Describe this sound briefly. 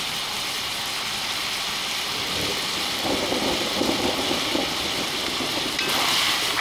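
Food frying in a cast-iron cauldron over a wood fire.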